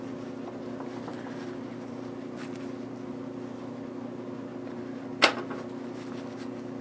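Split aluminium slug mould being opened by hand: a few small metallic clicks as the collar comes off and the halves part, the sharpest about five and a half seconds in, over a steady low hum.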